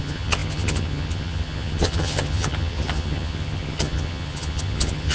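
Computer keyboard being typed on: a few scattered, irregular keystrokes, with one louder knock about three seconds in.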